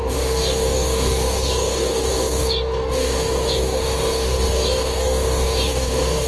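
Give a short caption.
HVLP paint spray gun spraying, a steady hiss of air and atomised paint that stops briefly a few times, over a steady hum.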